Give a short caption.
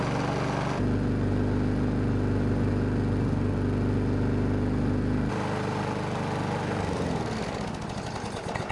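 A walk-behind lawn mower's small four-stroke, splash-lubricated single-cylinder engine running steadily on 10W-30 detergent oil. Its tone shifts abruptly a few times.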